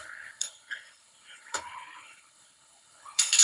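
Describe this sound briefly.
Steel spoon clinking and tapping against a ceramic bowl and a plastic tub while a coffee-milk mixture is spooned over bread slices.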